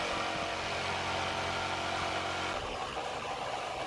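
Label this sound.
jigsaw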